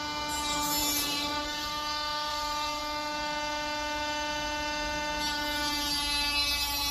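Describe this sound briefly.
Small cordless power tool's motor running steadily at a high pitch.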